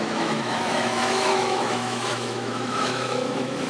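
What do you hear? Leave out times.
A line of motorcycles riding past one after another at low speed, the engines running and rising and falling in pitch as each bike passes.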